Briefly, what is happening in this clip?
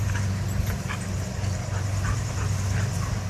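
Goldendoodles at play: a few short, high yips and whimpers over a steady low hum.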